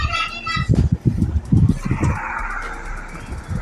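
A high-pitched voice, like a child's, in the background for about the first second. It is followed by a run of dull low thumps and knocks, the loudest sounds here, then a soft low murmur.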